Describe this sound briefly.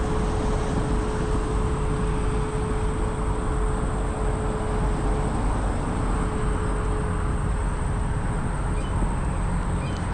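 Electric scooter riding along a paved path: steady wind and road rumble on a chest-mounted camera's microphone.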